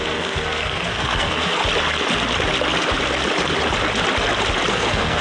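Flowing stream water rushing steadily, with splashing as a muddy toy car is swished through it by hand to rinse it.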